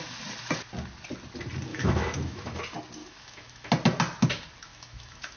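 Spatula scraping and pushing cooked rice across a white skillet over a light frying sizzle, with scattered knocks. About four seconds in come a few sharp taps as an egg is cracked on the pan.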